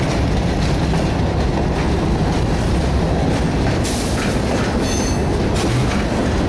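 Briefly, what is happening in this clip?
Freight cars of a CSX train rolling slowly by through a siding turnout: a steady rumble of wheels on rail, broken by brief high-pitched wheel squeals from the flanges working the turnout.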